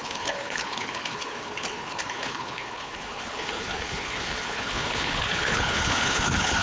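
A 45 mm gauge garden-scale model train rolling past on its track, with wheels clicking over the rail. The running noise swells near the end as the cars pass close by.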